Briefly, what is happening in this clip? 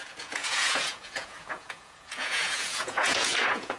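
A sheet of paper sliding and rustling as it is pulled across and lifted off a tabletop, in two stretches.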